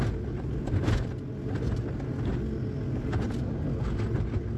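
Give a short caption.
Excavator engine running steadily as heard from inside the cab, its drone strengthening briefly several times as the hydraulics take load. Scattered knocks and clatter from the bucket scraping and dumping soil and stones.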